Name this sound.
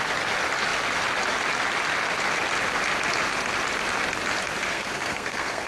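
crowd applause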